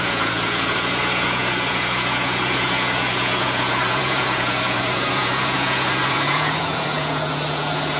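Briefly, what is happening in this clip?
Old belt-driven circular sawmill running.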